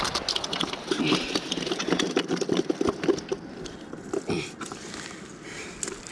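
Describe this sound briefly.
Close handling noise from a body-worn camera: clothing rustling, with a rapid scatter of light clicks and knocks as the angler moves about and handles his rod on the rocks.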